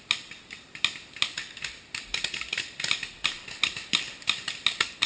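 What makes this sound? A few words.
paintball marker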